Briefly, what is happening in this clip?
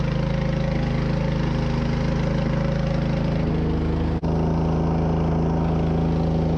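Petrol engine of a Biltema CST 7113 tracked snow blower, just started and running steadily.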